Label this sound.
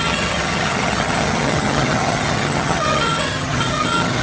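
vehicle horn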